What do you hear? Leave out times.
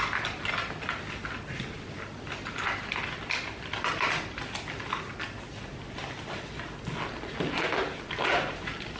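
Small items being handled and packed into a bag on a table: an irregular run of light clicks, knocks and rustles.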